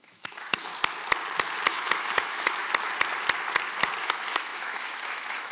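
Audience applauding, building up within the first second and dying down near the end. One set of claps stands out above the rest in a steady beat of about four a second for the first four seconds or so.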